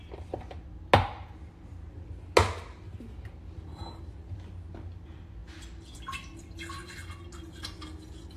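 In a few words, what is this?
pouring liquid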